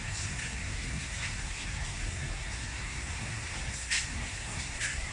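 Heavy thunderstorm downpour: a steady hiss of rain pouring onto a tiled pool patio, the pool and a screen enclosure, with a couple of sharper taps about four and five seconds in.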